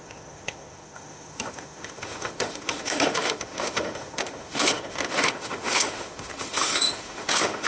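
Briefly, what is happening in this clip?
Hard plastic parts of a Bruder toy garbage truck being worked by hand: irregular clicking and clattering as the rear bin-lifter, hopper and toy wheelie bin knock together.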